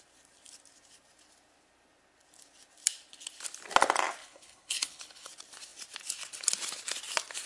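Paper crinkling and rustling as a small rolled paper insert is unrolled and unfolded by hand, starting about three seconds in with clicks, a louder rustle about four seconds in, then steady crinkling.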